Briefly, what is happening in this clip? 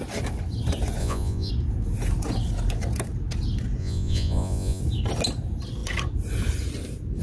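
Scattered metal clinks and taps of hand tools against the alternator and its brackets.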